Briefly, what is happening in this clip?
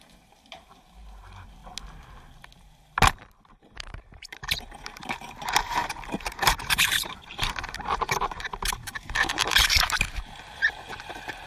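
Water sloshing and gurgling close to the microphone.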